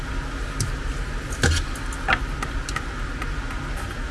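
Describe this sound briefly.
A steady low hum runs throughout, with a few small clicks and taps as wires are handled with tweezers at a circuit board.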